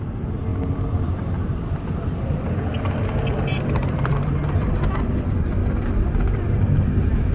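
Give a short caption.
City street ambience: a steady low rumble of road traffic.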